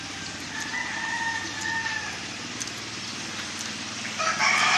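A rooster crowing twice: a fainter crow about a second in, then a much louder, harsher crow near the end.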